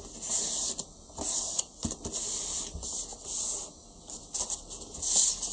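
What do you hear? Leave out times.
Sheets of paper rustling, sliding and creasing as they are folded by hand into an origami sailboat, with scattered light taps and crinkles.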